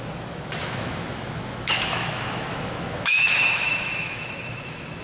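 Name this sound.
baseball bat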